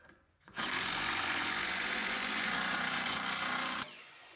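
Cordless drill running at a steady speed, driving a long screw through a 2x4 into the door frame. It starts about half a second in, runs for about three seconds, then stops.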